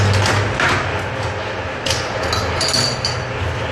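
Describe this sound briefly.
Injection supplies being handled and set down on a bathroom countertop: a run of irregular clicks and knocks.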